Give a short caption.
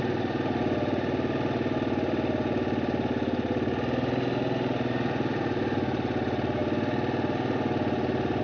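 Yamaha Grizzly ATV engine running steadily, its pitch drifting gently up and down.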